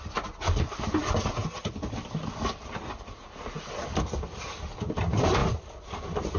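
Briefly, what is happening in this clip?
Cardboard helmet box being picked up and handled: irregular rustling, scuffs and knocks, with a few louder bumps.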